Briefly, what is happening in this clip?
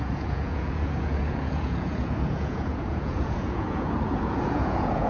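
Steady city road traffic noise.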